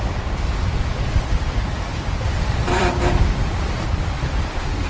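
Sea water rushing past a sailing catamaran under way, with a steady low rumble of wind, and a brief pitched sound about halfway through.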